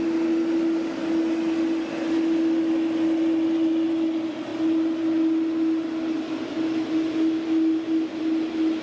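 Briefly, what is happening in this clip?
Boeing 787 jet engines running at taxi power as the airliner rolls past close by: a steady rushing whine over a strong, constant low hum.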